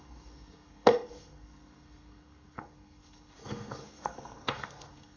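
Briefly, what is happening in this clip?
Bowls and kitchen things being set down and moved on a countertop.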